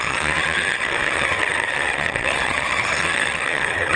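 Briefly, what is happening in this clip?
Brushless electric motor and drivetrain of a Traxxas RC truck whining, rising and falling in pitch again and again as the throttle is squeezed and released. Steady tyre and road noise runs underneath.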